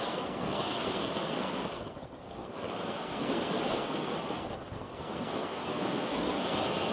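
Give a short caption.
Wind rushing over the microphone of a handlebar-mounted camera, mixed with a mountain bike's tyres rolling over a dirt and gravel trail at speed. The rush swells and eases several times.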